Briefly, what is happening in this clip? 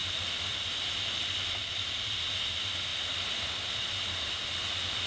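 Steady rush of airflow over a PIK-20 sailplane in gliding flight, buffeting the tail-mounted camera's microphone: a constant high hiss over a low rumble, with no engine.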